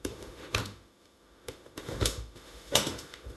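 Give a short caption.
Packing tape on a cardboard box being slit with a box cutter: a run of short, irregular scrapes and clicks.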